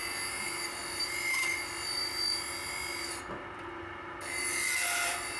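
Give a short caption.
Saw blade grinding machine's wheel grinding the teeth of a circular saw blade: a harsh, high scraping grind over the motor's steady hum.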